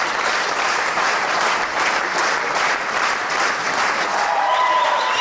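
Theatre audience applauding at a curtain call: dense, steady clapping from a large crowd. About four and a half seconds in, a wavering high tone joins the clapping.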